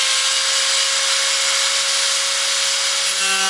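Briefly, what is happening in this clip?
Small handheld grinder with a cut-off wheel cutting through a fiberglass hood: a steady high motor whine over a loud gritty hiss, dropping lower while the wheel bites.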